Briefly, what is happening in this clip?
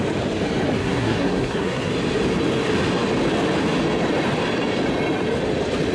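Freight cars of a long mixed freight train rolling past, wheels clattering over the rails in a steady rumble.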